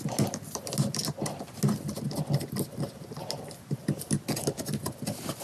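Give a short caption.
Small scattered clicks, taps and scrapes of hands working an old outlet off its wires: a small screwdriver pushed into the push-in wire releases, with the plastic outlet and copper wires being handled.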